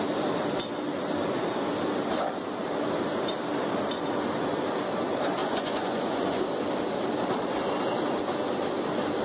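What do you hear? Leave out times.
Steady din of heavy machinery in a railway wheel factory.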